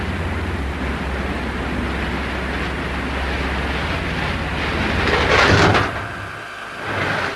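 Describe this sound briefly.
Submarine engines in a film soundtrack running full ahead.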